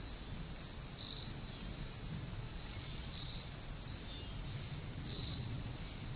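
Chorus of insects in the woods: a continuous, steady, high-pitched trill.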